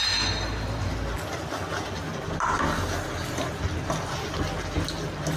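Ladle stirring boiled potato pieces in thick masala in a metal pan, scraping and clinking against the pan. There are two louder hits: a ringing clink just after the start and another about two and a half seconds in. A steady low hum runs underneath.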